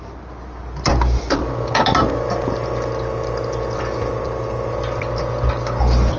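A few sharp clacks, then a small electric motor or pump runs with a steady hum for about five seconds and cuts off suddenly near the end.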